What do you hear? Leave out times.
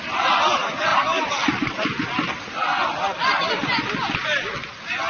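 Football crowd shouting and calling out, many voices overlapping, with no single speaker standing out.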